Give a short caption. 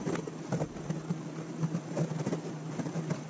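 Pine boards and a glue bottle being handled on a wooden workbench: irregular knocks, taps and scrapes over a steady low buzzing hum.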